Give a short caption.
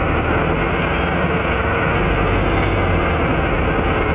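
Volvo B7RLE bus's diesel engine and radiator cooling fan running steadily, heard from inside the saloon: a low drone with a steady high tone held over it.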